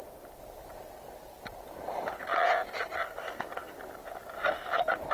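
Rustling and crunching, as of footsteps through dry leaves and brush with clothing and gear brushing along, in two bursts about two and a half and four and a half seconds in.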